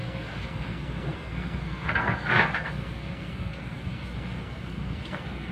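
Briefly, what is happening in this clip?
Kobelco long-reach excavator's diesel engine running steadily under load as the boom and bucket work, with about ten short, sharper bursts of noise at irregular intervals.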